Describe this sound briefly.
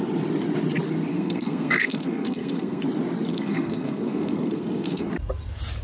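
Scattered light clicks and clinks of small hard objects over a steady low hum.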